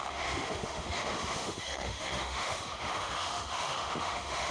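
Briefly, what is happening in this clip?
Radio-controlled 3D aerobatic helicopter flying manoeuvres overhead, its rotor and motor whine gliding up and down in pitch as it flips and pirouettes.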